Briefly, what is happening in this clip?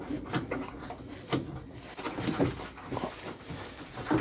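Hands working around a plastic vehicle heater box: scattered light clicks, knocks and rustling.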